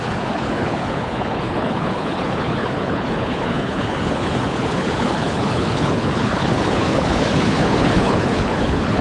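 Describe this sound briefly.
River whitewater rushing and splashing close by, a steady dense roar of moving water.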